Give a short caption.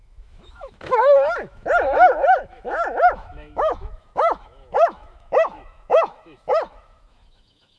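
Muzzled Belgian Malinois barking at the protection helper, a run of a dozen or so barks.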